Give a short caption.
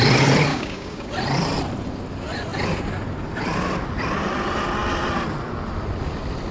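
Traxxas X-Maxx 8S electric RC monster truck driving on sand, its brushless motor whining up and down in pitch with the throttle, amid heavy wind on the microphone.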